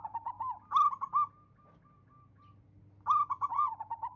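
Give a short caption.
Zebra dove (perkutut) singing.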